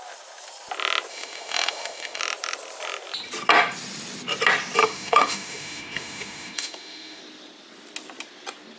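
Wooden workpieces handled on a workbench during a glue-up: a few short hissing bursts, then three sharp knocks of wood set down or bumped against wood about a second apart.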